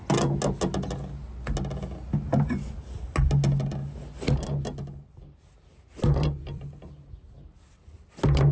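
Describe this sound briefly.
Heavy knife chopping through beef ribs onto a thick wooden cutting board: a series of sharp thuds at uneven intervals, with quieter cutting and handling of raw meat between.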